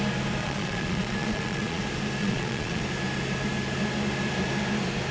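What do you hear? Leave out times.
80-inch bug vacuum running: a steady machine hum with an even rushing-air noise from its suction.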